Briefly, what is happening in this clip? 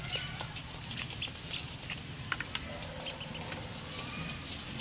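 Baby ducklings peeping: many short, high-pitched calls scattered throughout.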